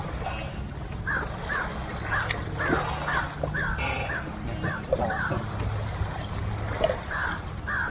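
A bird calling again and again, about a dozen short calls in quick succession, over a low steady hum that swells now and then.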